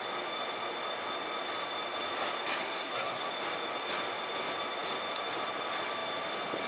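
Korail diesel locomotive and passenger coaches at a station platform: steady high whining tones over a dense rumble, with scattered sharp clicks of wheels on the rails, most of them midway through.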